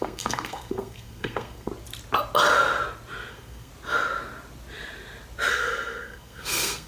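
A woman drinks from a plastic water bottle with small swallowing clicks. About two and a half seconds in there is a sharp gasp, then several heavy breaths about a second apart, as she gets over the nausea from the sour vinegar drink.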